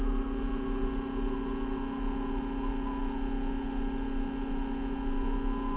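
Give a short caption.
Steady electrical hum made of several held tones, some wavering slowly in pitch, over an uneven low rumble.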